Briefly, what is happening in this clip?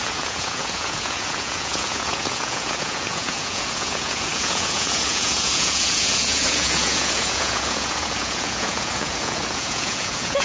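Heavy rain pouring onto a flooded street.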